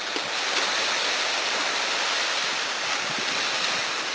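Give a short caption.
Small waves breaking and washing up a sandy beach.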